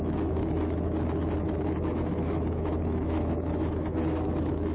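Steady cabin noise of a jet airliner in flight: a constant low engine hum under rushing airflow, with a few faint steady tones on top.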